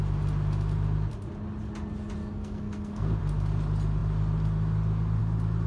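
Diesel engine of a Leyland Atlantean bus under way, heard from inside the passenger saloon: the engine note falls away about a second in as the throttle eases, then picks up strongly again nearly two seconds later, with light rattles from the bodywork.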